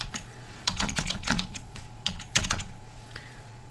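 Computer keyboard typing: an irregular run of key clicks as a web address is typed, thinning out about three seconds in.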